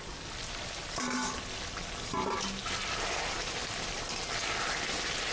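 Goose meat sizzling in oil in a kadai at the kosha stage, being dry-fried with spices before any water goes in, as a metal spatula stirs it. A ringing metal clink of the spatula against the pan comes about a second in and again about two seconds in.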